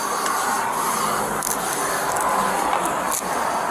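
Steady rustling and scraping noise with a few sharp clicks, as clothing and hands rub against a body camera's microphone during a scuffle at a car door.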